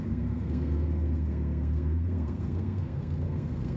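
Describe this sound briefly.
Bus diesel engine and drivetrain running on the move, heard from on board as a loud low drone that rises and falls several times with changes in speed and gear.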